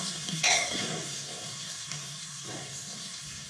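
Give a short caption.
A metal ladle stirs and scrapes onion masala frying in a kadhai, with sharp clinks of metal on the pan.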